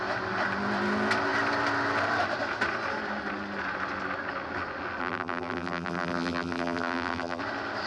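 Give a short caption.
Race car engine heard from inside the cockpit at racing speed. Its pitch climbs in repeated runs and drops back as it accelerates through the gears, over road and wind noise.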